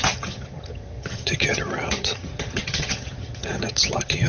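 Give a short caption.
Popcorn being chewed.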